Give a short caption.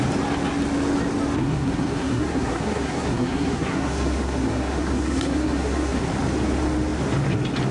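Komatsu PC130F-7 hydraulic excavator's diesel engine running under load, its tone coming and going as the hydraulics work.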